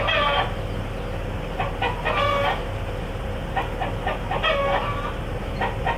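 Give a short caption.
Chickens clucking.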